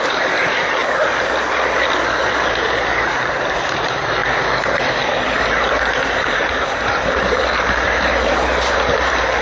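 HO-scale model train running along the track, heard up close from a small camera riding on the train: a steady running noise with a low hum and scattered light clicks of the wheels on the rails.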